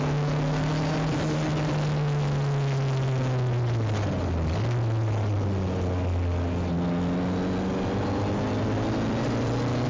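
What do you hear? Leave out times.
Single-seater race car's engine heard onboard at speed, its pitch rising and falling with the revs.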